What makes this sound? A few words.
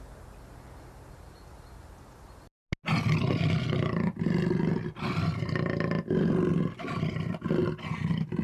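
leopard, cow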